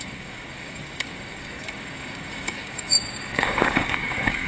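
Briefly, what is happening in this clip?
Steady low rumble of tyres and wind heard from a bicycle-mounted camera rolling along a city street.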